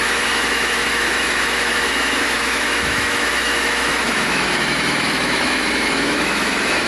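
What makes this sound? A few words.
food processor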